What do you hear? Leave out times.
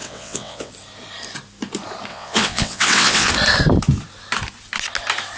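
Close handling noise.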